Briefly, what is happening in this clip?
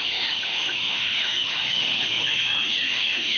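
A large flock of young Aseel country chickens calling continuously: a dense, high-pitched chorus of overlapping peeps and cheeps, with scattered lower clucks mixed in.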